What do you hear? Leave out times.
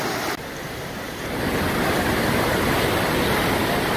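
A swollen river in flood rushing past as a churning, muddy torrent: a steady rushing noise.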